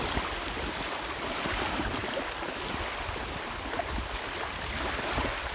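Steady hiss of small waves washing onto a pebbly shore, with light wind.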